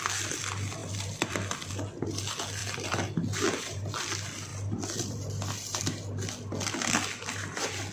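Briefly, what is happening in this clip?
Clear plastic shrink wrap crinkling and rustling as it is peeled and pulled off a cardboard box.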